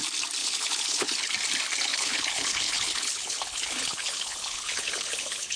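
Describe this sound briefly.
Water running from an outdoor tap into a metal basin as green peppers and carrots are rinsed under it, with splashing and a few knocks from handling.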